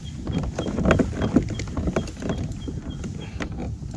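Spinning reel being wound against a hooked fish from a kayak: a faint high tick about three times a second from the cranking, among irregular knocks and clicks of the rod, reel and kayak.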